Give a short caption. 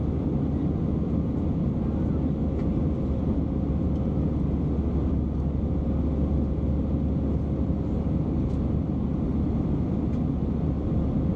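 Cabin noise inside a British Airways Airbus A319 in the climb after takeoff, heard from a seat over the wing: a steady, deep drone of the jet engines and rushing air, with a thin steady hum through it.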